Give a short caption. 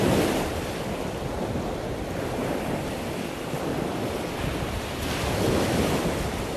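Surf washing on a beach, mixed with wind buffeting the microphone.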